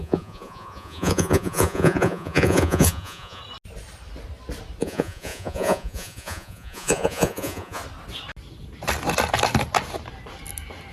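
Small metal planer parts handled on a wooden workbench: several short runs of light clicks and clinks as the cutter drum and blade holders are set down and fitted. Near the end, screws rattle in a plastic tub.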